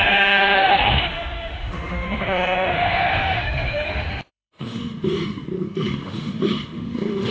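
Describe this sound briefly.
Goat bleating: one long wavering bleat.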